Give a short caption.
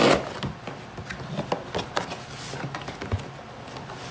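Cardboard pizza box being opened: flaps pulled free and the lid lifted.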